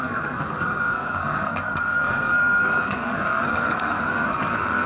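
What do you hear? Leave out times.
LGB garden railway train running along its track, heard from the car carrying the camera: a steady high whine over a rattling rumble, with a few brief clicks.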